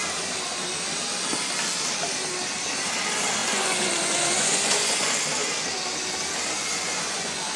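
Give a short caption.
LEGO 9-volt train motor in the BNSF locomotive whining as the train runs around an oval of plastic track, its pitch wavering up and down again and again.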